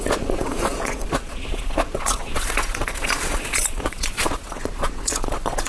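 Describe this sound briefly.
Close-miked eating of raw marinated shrimp: crisp crunching bites into the shrimp and chewing, with many small sharp clicks throughout.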